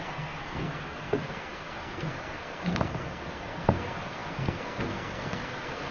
Chaos du Chéran, Sent. de la Passerelle, Cusy, France - Pas passerelle
Traversée de la passerelle du Chéran à Cusy, chaussures de vélo aux pieds.
Auvergne-Rhône-Alpes, France métropolitaine, France, August 2022